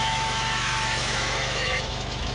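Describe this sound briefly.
Lucas Mill 618 swing-blade sawmill running under load, its gasoline engine driving the circular blade through a pine log as the carriage is pushed along the rails.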